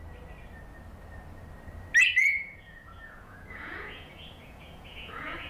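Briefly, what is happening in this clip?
Orange-headed thrush (anis merah) singing in loud bursts of rapid, varied whistled and chattering phrases, with softer warbling between them.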